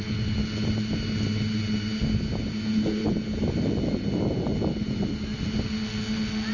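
Multirotor drone in flight: the tricopter's three brushless motors (RCMC 2212 with 10x5 propellers) humming steadily, heard from the camera on board. Wind rushes over the microphone through the middle few seconds.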